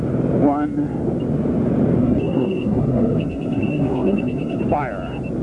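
Light aircraft's engine droning steadily, heard from inside the cockpit, with a thin steady high tone for about two seconds near the end.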